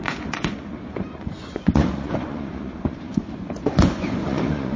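Fireworks going off: a string of irregularly spaced sharp bangs and cracks, the two loudest about two seconds and four seconds in, over a steady background noise.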